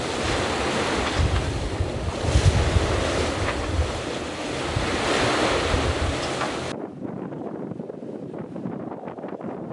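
Wind buffeting the microphone over the rush of sea water around a sailboat under way. About six and a half seconds in it drops suddenly to a much quieter wash of water and light wind with faint small ticks.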